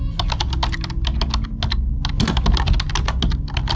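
Rapid, irregular keyboard typing clicks, several a second, with one louder pair of clicks a little past the middle, over a faint low steady hum.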